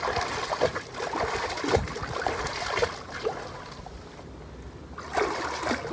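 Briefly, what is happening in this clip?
Water splashing and sloshing as legs march knees-up through shin-deep water in an inflatable pool, a splash at each step in a steady rhythm.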